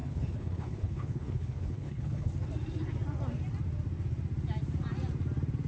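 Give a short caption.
Busy outdoor market ambience: a steady low rumble with faint, indistinct voices of people talking around the stalls.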